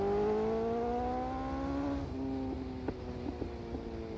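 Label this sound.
truck engine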